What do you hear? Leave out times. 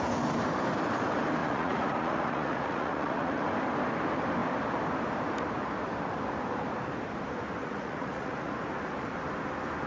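City street traffic.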